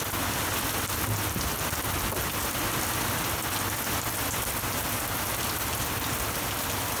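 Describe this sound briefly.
Heavy rain falling steadily during a thunderstorm, with scattered sharp ticks of drops striking close by.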